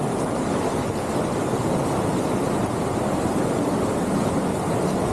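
Steady rush of a shallow rocky stream with small cascades, even and unbroken throughout.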